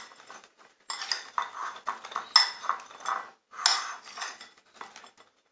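A metal spoon clinking and scraping against steel spice bowls and a plate in a series of short, irregular clinks, as turmeric and salt are spooned over halved parwal.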